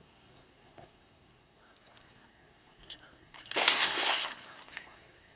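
A hooked channel catfish splashing at the surface beside a kayak: one loud splash lasting under a second about three and a half seconds in, over a quiet lake background with a few faint bird chirps.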